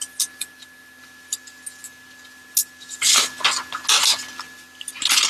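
Paper pattern pieces being handled and mended: scattered light clicks and taps, then three short rustling, scraping bursts about three, four and five seconds in. A faint steady buzz from a quail-egg incubator runs underneath.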